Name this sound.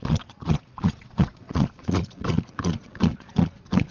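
hide scraping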